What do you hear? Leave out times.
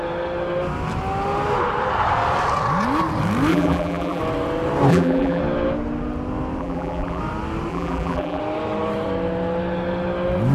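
Porsche 718 Cayman GT4 RS's naturally aspirated flat-six running hard on track. Its pitch climbs steeply through each gear and drops back at every upshift, with a few sharp throttle blips on downshifts.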